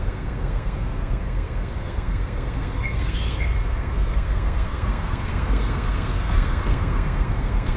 Yuan Ze University, Taoyuan County - Sit in the smoking area
Traffic Sound, Birds singing, Students voice chat, Binaural recording, Zoom H6+ Soundman OKM II